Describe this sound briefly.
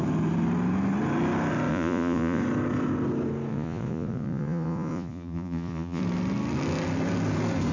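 A pack of dirt late model race cars driving by, their V8 engines revving up and easing off, several engines sounding at once.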